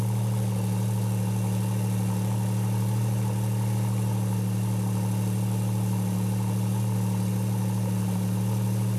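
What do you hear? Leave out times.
Maserati MC20's twin-turbo V6 cold-starting.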